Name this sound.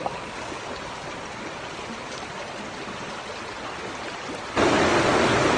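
river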